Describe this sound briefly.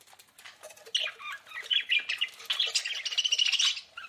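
A flock of budgerigars chattering and warbling without pause, a busy mix of rapid chirps, clicks and squawks, with a flutter of wings as a budgie flies.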